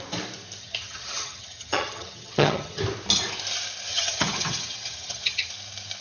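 Chopped onion frying in oil in a stainless steel saucepan on a gas burner, with a steady sizzle. The pan knocks and scrapes on the burner grate several times as it is moved and shaken, over a steady low hum.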